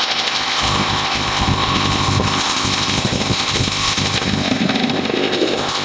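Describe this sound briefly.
Ride-on miniature railway train running along its track, with a steady rumbling and clatter of the locomotive and the wheels on the rails.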